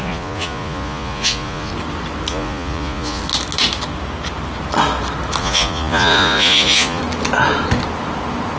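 Kitchen scissors cutting through the spiny shell of a cooked king crab leg, with the shell cracking and crunching: scattered sharp snips and cracks, thicker in the second half, with a short crackling stretch a little after the middle.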